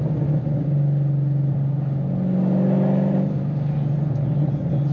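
Ford Mustang's 5.0 V8 heard from inside the cabin while driving, the engine note rising and falling several times with the throttle.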